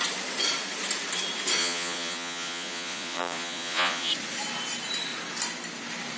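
Light metal clinks and knocks from handling the steel parts of a platform weighing scale: the pillar-mount bolt and the hollow metal pillar tube. Two sharper knocks come about three and three and a half seconds in.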